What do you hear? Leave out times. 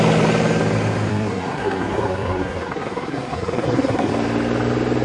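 Heavy engines running in a steady low-pitched drone.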